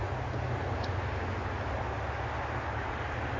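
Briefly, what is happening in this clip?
Steady outdoor background rumble and hiss with no distinct motor tone.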